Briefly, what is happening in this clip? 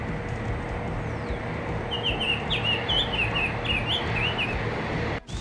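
A summer tanager singing.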